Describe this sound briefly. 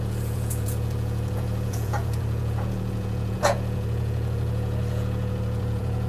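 Bobcat T300 skid steer's diesel engine running at a steady pitch while it works, with a few brief knocks and clanks.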